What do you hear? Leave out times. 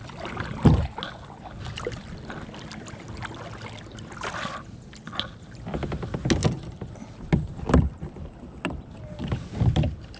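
Kayak paddling: the paddle blades dipping and splashing in the water in irregular strokes, with several sharp knocks.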